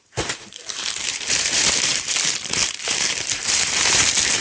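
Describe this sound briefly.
Clear plastic packaging bag crinkling as it is handled and pulled open to unwrap a rainbow hamster bridge.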